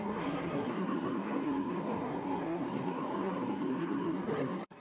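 Lucknow Metro train pulling into the platform: a loud rush of wheels and air over a steady low hum, with a whine that slides down in pitch and back up. It cuts off suddenly near the end.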